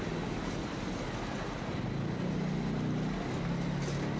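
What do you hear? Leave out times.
Busy city-street ambience on a crowded sidewalk: road traffic passing with a low engine drone that slowly falls and rises in pitch, and people talking indistinctly nearby.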